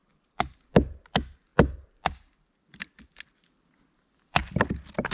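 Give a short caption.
A Hultafors OK4 Scandi bushcraft knife being batoned through a log of green wood.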